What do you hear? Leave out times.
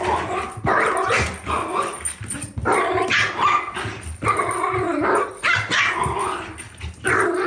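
Small dogs, a toy poodle among them, barking and yipping in quick runs while they play-fight.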